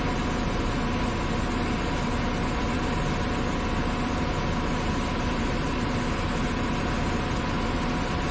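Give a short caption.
Steady heavy engine drone of the tractor powering a grain cart's unloading auger while wheat pours into a semi grain trailer, even and unbroken throughout.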